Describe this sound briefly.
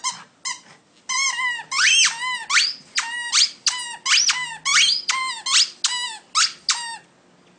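Dog's squeaky toy squeaking over and over as a Jack Russell terrier pup chews on it. The squeaks come in quick runs.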